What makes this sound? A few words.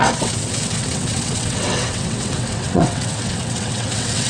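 simmering sauce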